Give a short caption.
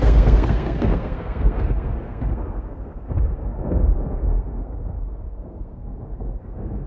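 A siren wailing in quick rising-and-falling sweeps, growing louder and dropping in pitch as it passes.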